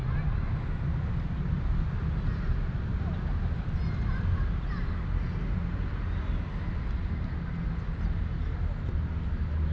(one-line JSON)
{"title": "空軍十五村, North Dist., Hsinchu City - in the Park", "date": "2017-09-19 17:44:00", "description": "in the Park, Many children are on football lessons, traffic sound, bird, Binaural recordings, Sony PCM D100+ Soundman OKM II", "latitude": "24.80", "longitude": "120.96", "altitude": "23", "timezone": "Asia/Taipei"}